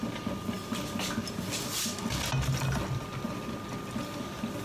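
Cooked meat being tipped out of a stainless steel bowl into a pot of pasta: a few faint clinks of metal, then a short cluster of soft knocks and a dull thump about two and a half seconds in.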